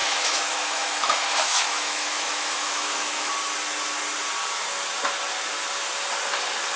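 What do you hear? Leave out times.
Vacuum cleaner running steadily with a high whine, its rushing air rising and falling in surges.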